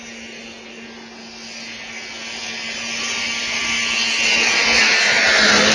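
Snowmobile engine at full throttle with its throttle stuck open, growing steadily louder as the runaway machine approaches. The sound cuts off suddenly near the end.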